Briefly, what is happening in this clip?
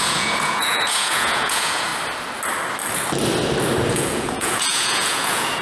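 Table tennis ball being hit back and forth with paddles and bouncing on the table, a string of short, sharp pings.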